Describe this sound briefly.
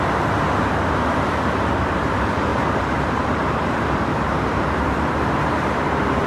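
Steady road traffic noise from a busy multi-lane highway, a continuous hum of cars and trucks passing.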